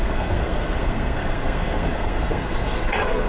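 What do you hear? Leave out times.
Woodland ambience.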